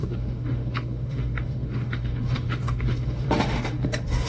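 A man chewing a mouthful of loaded fries with steak, shrimp and crab, quietly, with faint small mouth clicks over a steady low hum.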